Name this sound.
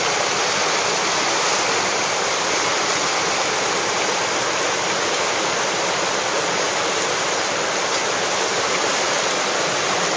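river rapids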